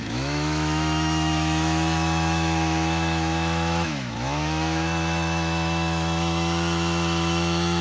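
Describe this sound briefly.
Honda GX25 25cc four-stroke brush cutter engine revving up to high speed and held at full throttle.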